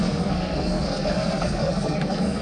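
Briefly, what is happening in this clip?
Boat engine running steadily, a low drone.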